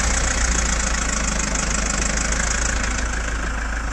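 Iveco Daily van's diesel engine catching quickly in the first moment and then idling steadily. It is running on a freshly fitted 100 Ah battery, and the start comes promptly.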